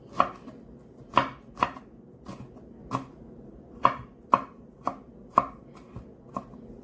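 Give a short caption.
Chef's knife chopping garlic cloves on a wooden cutting board.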